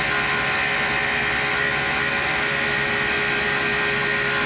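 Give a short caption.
1940s Cincinnati tool and cutter grinder running a 6-inch diamond parting wheel at about 4500 rpm, steadily grinding a deep cut through thick carbide, with the dust vacuum running alongside. It makes an even whine with several steady tones over a hiss, unchanging throughout.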